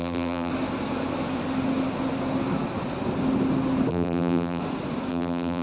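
Steady drone of a large car ferry's machinery with a constant low hum, mixed with wind buffeting the microphone on the open deck.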